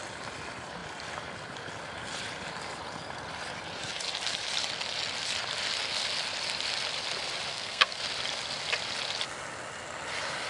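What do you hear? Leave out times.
Sausages and bacon sizzling in a cast-iron skillet over a campfire.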